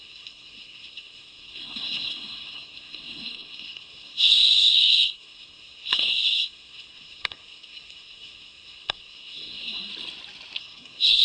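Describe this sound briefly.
Scuba diver breathing through a regulator underwater.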